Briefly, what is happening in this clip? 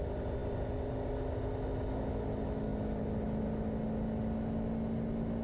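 Motorcycle engine running under way, its note rising and falling with speed.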